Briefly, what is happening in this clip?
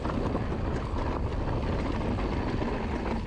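Forbidden Dreadnought Mullet mountain bike descending a rocky dirt singletrack: tyres rolling over stones and the bike rattling, under heavy wind buffeting on the chest-mounted camera's microphone.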